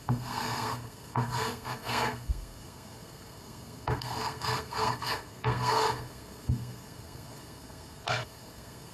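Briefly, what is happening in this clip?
Chalk drawing on a small wooden-framed chalkboard: scratchy strokes, one long rapid rasping stretch and a smoother one, broken by short scrapes and sharp taps of the chalk against the board.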